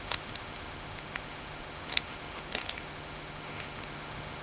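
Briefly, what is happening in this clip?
Metal ball chain clicking and rattling in short, irregular ticks as a kitten bats at it and bites it.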